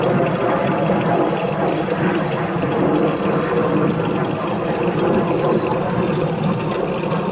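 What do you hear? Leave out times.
Water trickling steadily from a tube into a stainless-steel colander and pot, a continuous splashing hiss used as white noise for spirit-box listening.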